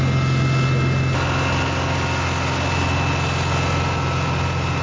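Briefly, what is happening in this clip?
The single Yamaha ME420STI diesel engine of a Hardy 24 fishing boat running steadily at cruising speed, about 21 knots: a loud, even drone over the rush of water along the hull.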